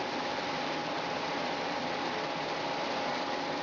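Sand washing plant with spiral sand washers running: a steady machinery hum with a faint constant whine over an even noisy wash, unchanging throughout.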